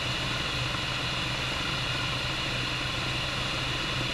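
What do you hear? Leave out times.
Bell 430 helicopter's twin turboshaft engines and rotor running steadily: a low rotor hum under a steady high turbine whine, with no change in pitch or level.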